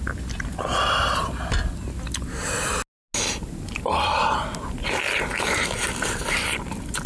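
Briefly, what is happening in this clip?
Eating sounds: biting and chewing boiled beef head meat and skin, with many short clicks and crunches.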